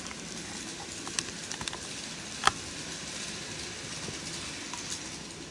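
N-gauge model electric train running along the track with a steady low rumble, its wheels giving a few sharp clicks over the turnout and rail joints; the loudest click comes just under two and a half seconds in.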